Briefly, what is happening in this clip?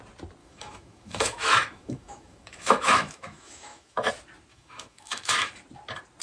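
Kitchen knife slicing green chilies on a wooden cutting board.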